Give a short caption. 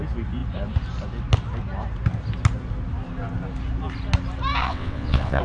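Volleyball being played on grass: several sharp slaps of hands and forearms striking the ball during a rally.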